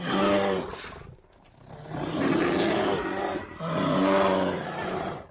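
A bear roaring three times in deep, drawn-out roars, the last cutting off abruptly shortly before the end.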